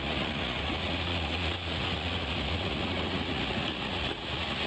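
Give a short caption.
TCDD diesel-electric locomotive running as it passes close.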